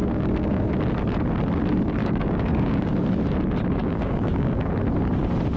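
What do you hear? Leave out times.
Open-cockpit offshore powerboat running flat out through choppy water, its engine noise buried under heavy wind buffeting the microphone.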